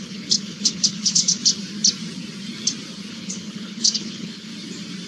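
A run of short, sharp, high-pitched ticks, about ten in quick irregular succession and then a few more spaced out, over a low steady hum.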